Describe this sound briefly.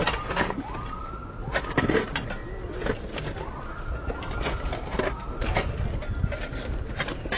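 Shovels knocking and scraping in gravel and soil at a grave, in many short irregular strikes. Over them comes a run of short rising-and-falling bird calls.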